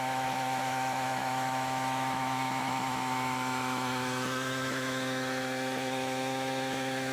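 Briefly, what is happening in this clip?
The 20 cc Hirobo two-stroke petrol engine of a radio-controlled Bell 47G helicopter running with the main rotor turning.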